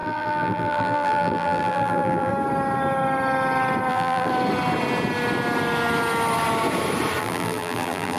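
Fire engine siren sounding one long wail that falls slowly and steadily in pitch, over the rumble of the engine as it pulls out on an emergency response.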